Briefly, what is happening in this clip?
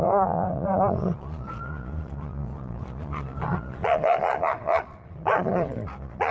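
Dogs barking in play: repeated short barks in clusters of two or three.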